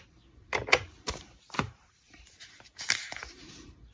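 Keys being pressed on a Texas Instruments TI-5045SV printing desktop calculator: a run of short, sharp clicks at uneven intervals as amounts are keyed in.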